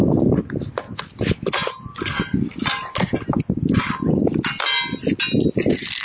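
Hand-handling noises as a weather meter, its cardboard box and a black plastic vane mount are picked up and set down on a metal table: a string of clicks, knocks and rustles, with a couple of short ringing metallic clinks.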